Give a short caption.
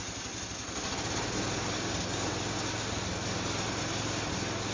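Small engine of a homemade bandsaw mill running steadily.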